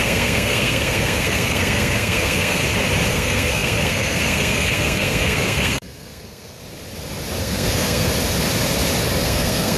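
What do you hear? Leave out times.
Floodwater from an overflowing reservoir pouring down a dam's concrete spillway in a loud, steady rush of white water.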